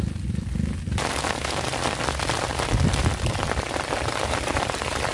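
Heavy rain pattering on open water, starting suddenly about a second in as a dense hiss of countless drops, over a low rumble.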